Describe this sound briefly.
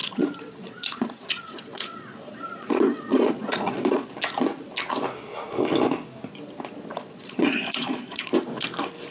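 Close-up eating sounds of fried snack food: irregular crisp crunching bites and chewing, with a few sharper crunches standing out.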